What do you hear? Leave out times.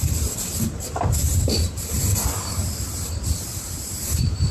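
Aerosol spray-paint can hissing faintly in a string of short and longer sprays, with brief breaks between strokes.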